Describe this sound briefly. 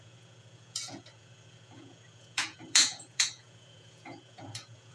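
Spatula scraping and knocking against an aluminium wok as a coconut-milk stew is stirred.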